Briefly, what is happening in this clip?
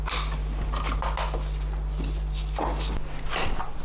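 Sharp plastic clicks and knocks as a coolant expansion tank is set into place and its hose connections are clipped on, over a low steady hum.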